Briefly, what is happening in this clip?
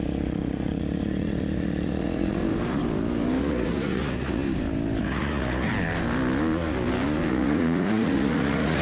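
Motocross bike engine heard from onboard, revving up and dropping back again and again as the rider accelerates, shifts and brakes around a dirt track.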